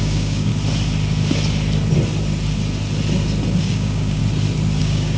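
Steady low hum and hiss of the recording's background noise, with a few faint indistinct sounds and no speech.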